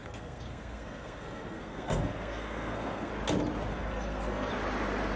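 Two doors of a 4x4 crew-cab pickup slammed shut, about a second and a half apart, over the low steady hum of its engine running.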